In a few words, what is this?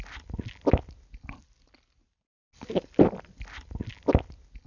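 gulping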